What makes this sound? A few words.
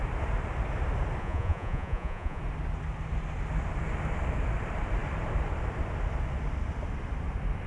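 ocean waves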